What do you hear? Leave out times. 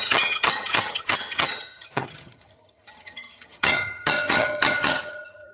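Rapid shots from a lever-action rifle at steel targets, many answered by the ringing clang of the steel plates being hit. They come in two fast strings with a pause between them.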